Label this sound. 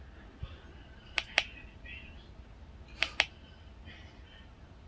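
remote control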